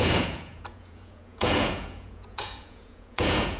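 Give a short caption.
Hammer blows on a steel flat chisel, driving the old steering-head bearing's inner race off a motorcycle steering stem.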